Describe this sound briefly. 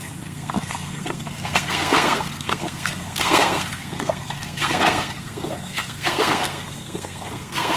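Water being bailed out of a shallow muddy pool with a bucket, draining it to get at the fish.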